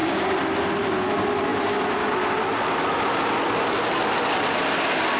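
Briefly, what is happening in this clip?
A pack of dirt-track race trucks' engines running at speed around the oval, a loud steady drone of several engines together.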